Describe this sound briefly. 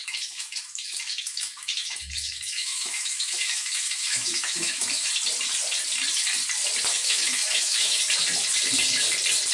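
Cooking oil heating in a wok over a gas flame, hissing and crackling and growing slowly louder as it gets hot. A few soft thumps come along the way.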